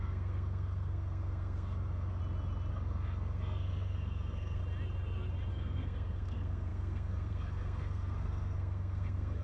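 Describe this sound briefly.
A steady low vehicle engine drone under a constant hubbub of crowd voices, with a few short high toots and clicks scattered through it.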